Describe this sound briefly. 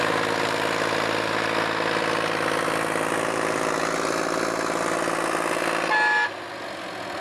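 Ford 7600 and Ford 4000 tractor engines running together under load as the pair tows a heavy cassava trailer: a loud, steady engine note.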